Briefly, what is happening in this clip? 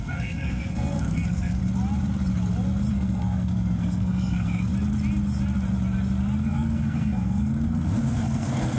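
Manual-transmission drag cars' engines running, with people talking.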